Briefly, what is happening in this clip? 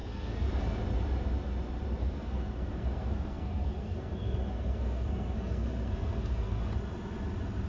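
2017 Ford F-150 pickup's engine idling steadily.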